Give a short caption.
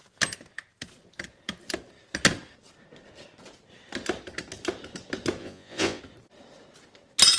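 Harbor Freight steel wheel dolly being fitted around a tractor tire: scattered metal clanks and clicks as its arms and toothed bar are pushed together.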